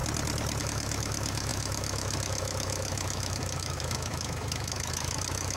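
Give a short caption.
Small airplane engine idling, faint and steady with an even firing rhythm: a 1946 Aeronca Champ's air-cooled flat-four, running at idle while it taxis.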